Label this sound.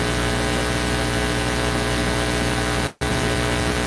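mains hum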